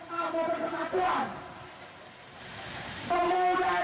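An amplified voice singing long, held notes through a public-address loudspeaker. It is loud in the first second or so, drops away in the middle and comes back strongly a little over three seconds in.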